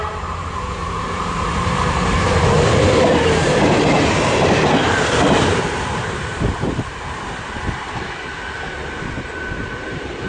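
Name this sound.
train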